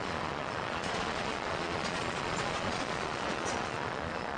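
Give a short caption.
Double-stack intermodal container cars of a freight train rolling past: a steady noise of steel wheels on rails with frequent sharp clicks.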